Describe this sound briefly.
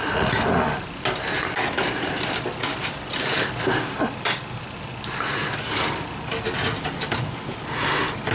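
Irregular clicks, taps and light scrapes of a KitchenAid toaster's metal shell and internal parts being handled and fitted together during reassembly.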